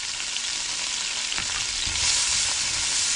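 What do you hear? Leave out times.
Food frying and sizzling in a pan on a stovetop.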